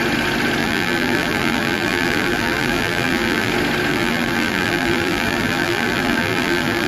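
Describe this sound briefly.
Film projector running, a steady mechanical hum that does not change.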